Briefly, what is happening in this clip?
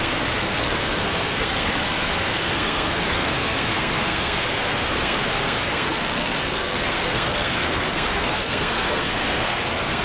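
Loud, steady static-like hiss with no distinct tones or rhythm.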